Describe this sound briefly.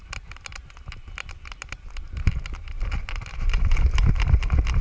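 Harness-mounted action camera on a running small dog: quick, regular clicking and knocking from the camera mount and the dog's footfalls, with a low rumble of jostling and wind on the microphone.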